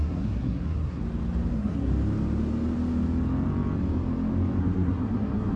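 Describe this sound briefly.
ATV engine running continuously under changing throttle, its pitch rising and falling as the rider speeds up and eases off.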